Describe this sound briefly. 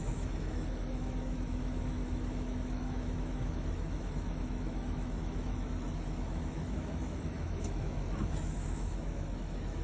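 Mazak Quick Turn Nexus 100-II MSY CNC lathe running.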